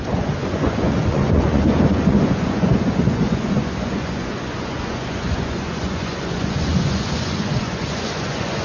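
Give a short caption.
Thunderstorm: heavy rain with rolling thunder.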